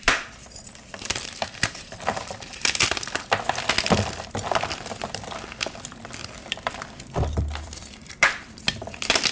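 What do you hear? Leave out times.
Blocks of dyed gym chalk being crushed and crumbled by hand: irregular crunches and snaps.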